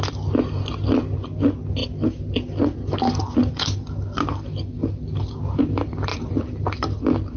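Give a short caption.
Close-miked crunching and chewing of baked clay pottery pieces: a dense, irregular run of sharp crunches over a faint low hum.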